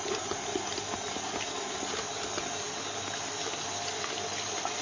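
Stand mixer motor running at a steady speed, with its dough hook kneading bread dough in the bowl and a few faint ticks.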